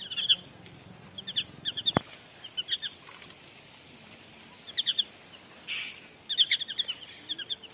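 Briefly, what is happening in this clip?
A flock of chicks peeping: many short, high, falling cheeps coming in bursts with brief quieter lulls.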